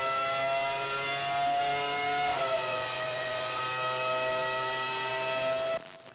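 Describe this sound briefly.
Honda Formula 1 V10 engine running at high revs, a high wailing note.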